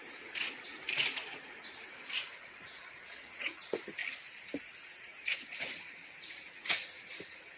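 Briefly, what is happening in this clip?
Steady high-pitched drone of an insect chorus, with a few sharp clicks scattered through it.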